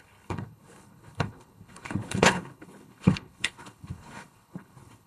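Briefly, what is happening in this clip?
A router insert plate is handled and set down into its opening in a homemade router table top, making a string of irregular knocks and clunks.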